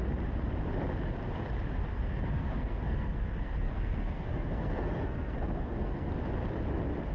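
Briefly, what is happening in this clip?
Steady, loud wind noise on a helmet-mounted camera's microphone as a skydiver flies under an open parachute canopy.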